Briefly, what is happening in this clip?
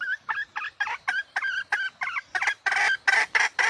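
Red junglefowl hen calling.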